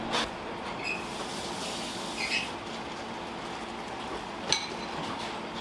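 Commercial kitchen prep: utensils and dishes clinking and knocking, with several sharp clinks and a couple of short ringing ones, over a steady background rush of kitchen noise.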